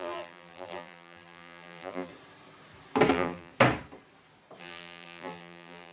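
Onions frying in a stainless steel pan on a gas hob with a soft sizzle and light knocks of food and utensils. About three seconds in, a plastic chopping board is set down on the hob's grates: two loud sharp knocks, the loudest sounds here.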